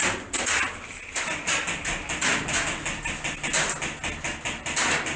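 Airsoft high-capacity magazine being wound by its thumb wheel: a run of sharp ratcheting clicks, a few a second, unevenly spaced. The mags are unoiled.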